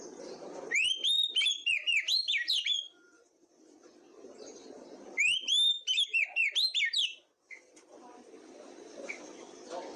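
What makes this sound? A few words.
magpie-robin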